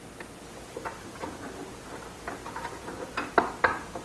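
Scattered light clicks and taps of wiring and small metal parts being handled inside a steel dash panel, with two sharper clicks about three and a half seconds in.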